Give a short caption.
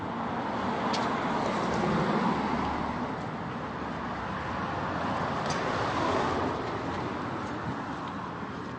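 Cars driving past on a city street.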